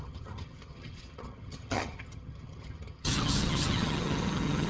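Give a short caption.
Scuffs and clanks of a tractor tire being handled.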